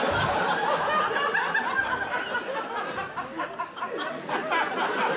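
Live audience laughing: many overlapping laughs from a crowd, sustained through the pause after a punchline.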